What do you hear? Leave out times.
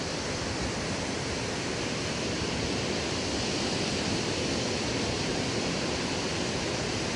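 Ocean surf breaking and washing onto a sandy beach as a steady, even rush with slight swells in loudness.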